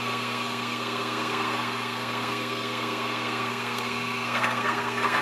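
Grizzly vertical milling machine's spindle motor running with a steady electric hum, an edge finder turning in the collet. A few brief rattles come through about four and a half seconds in.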